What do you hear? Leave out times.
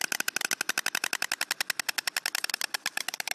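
A pair of white storks clattering their bills in a greeting display, heads thrown back.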